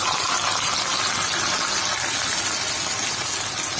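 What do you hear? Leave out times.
Sliced shallots dropped into hot oil in an iron pan, sizzling steadily.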